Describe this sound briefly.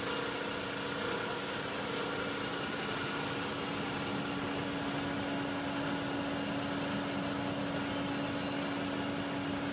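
Copper wire shredder and its separator running, making a loud, steady machine drone with a constant low hum.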